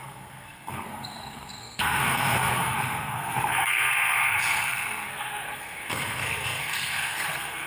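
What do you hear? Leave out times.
Wallyball rally in a racquetball court.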